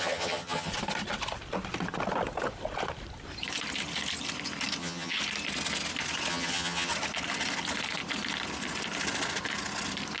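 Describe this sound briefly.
Plastic fan parts being scrubbed by hand in a basin of soapy water: rubbing and scraping, water sloshing, and many small knocks of the plastic against the basin.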